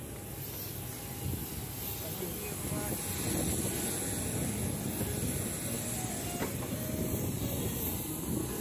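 Steady rumbling airport apron noise with a faint high steady whine, growing louder about three seconds in, with a few footfalls on metal airstairs. A voice is heard near the end.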